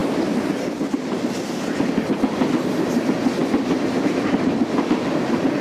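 Freight train of tank cars rolling along the track: a steady rumble of wheels on rail with frequent short, sharp clicks.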